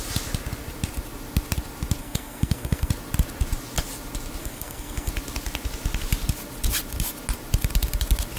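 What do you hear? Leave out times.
ASMR hand sounds close to a foam-covered microphone.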